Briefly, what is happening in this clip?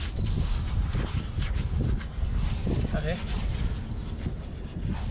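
Wind buffeting the microphone with a steady heavy rumble, over which bare hands scoop and scrape into wet beach sand while digging out a burrowing creature.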